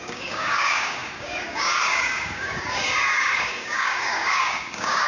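A group of young boys shouting a team cheer together in loud chanted bursts, about one a second.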